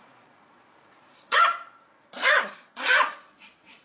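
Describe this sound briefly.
Yorkshire terrier barking.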